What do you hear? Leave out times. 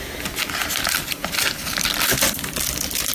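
Plastic zip bag crinkling and crackling as bagged brass knuckles are handled.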